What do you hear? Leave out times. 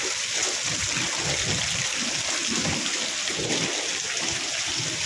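Heavy storm precipitation falling in a hailstorm: a steady, dense patter of many small impacts, with a low rumble at times.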